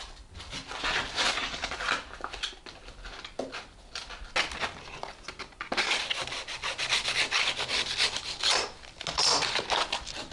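Sandpaper rubbed by hand over carved layered plywood, in faint, uneven strokes that grow denser and settle into a fast, even back-and-forth rhythm near the end.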